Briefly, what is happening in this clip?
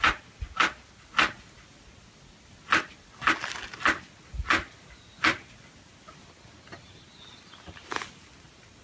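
Newly lit wood campfire crackling.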